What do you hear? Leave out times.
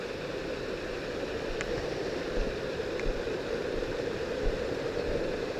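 Steady rushing and splashing of a small waterfall spilling down a mossy rock face.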